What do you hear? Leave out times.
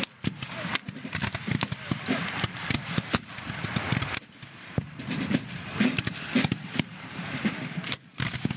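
Black-powder rifle-muskets firing continuously, a dense, irregular crackle of many shots from a line of infantry, with a few short lulls between volleys.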